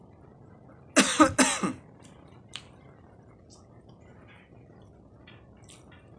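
A man coughing, a quick run of two or three harsh coughs about a second in. A few faint clicks follow.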